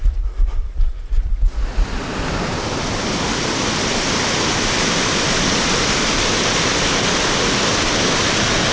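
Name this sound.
stream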